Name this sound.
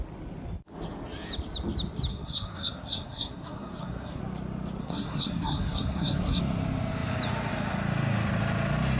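bird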